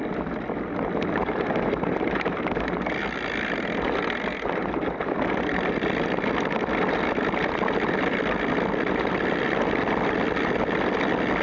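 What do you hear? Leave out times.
Mountain bike descending a dirt singletrack: a steady rush of wind and tyre noise on the camera's microphone.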